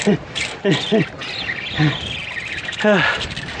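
A man's short grunts and breathy half-laughs, five or so brief voiced sounds, as he strains against a big shark on a heavy spinning rod. A faint high tone glides downward in the background partway through.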